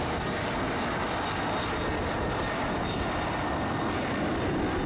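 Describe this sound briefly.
Boeing 737 jet engines at takeoff thrust during the airliner's takeoff roll: a loud, steady jet roar.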